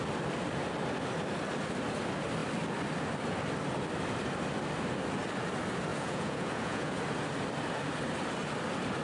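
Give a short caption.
Freight train of tank wagons approaching and passing close by. First a rising rumble with a faint steady whine as the locomotive nears.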